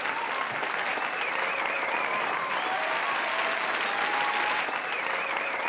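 Crowd applause, with high voices calling out over the clapping.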